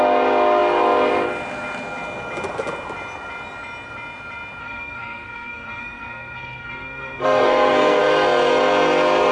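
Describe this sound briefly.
Locomotive's Nathan K5LLA five-chime air horn blowing the grade-crossing signal: long, long, short, long.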